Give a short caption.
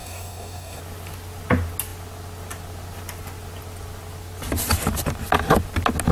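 Handling noise from a handheld camera being swung and carried about: scattered clicks, knocks and rustling.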